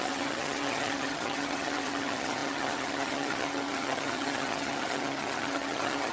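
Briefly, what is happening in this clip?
Riverboat engine running steadily, a constant hum over the rushing hiss of water.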